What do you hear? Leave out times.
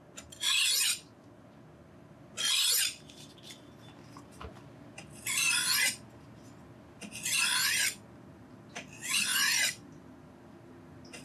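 Kitchen knife blade drawn across a 3000-grit Mountain whetstone.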